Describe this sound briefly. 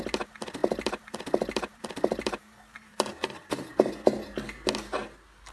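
Foil Pokémon booster pack crinkling in the hands.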